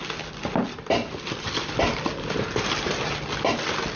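Clear plastic packaging sleeve around a tote bag crinkling and crackling as it is handled, with a handful of sharp, irregular crackles.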